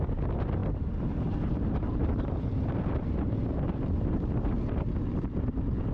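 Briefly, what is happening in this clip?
Motorcycle riding on the road: steady engine and wind noise.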